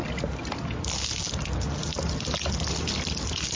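Water pouring and splashing, starting about half a second in, with many small drips and splashes: washing freshly caught mullet.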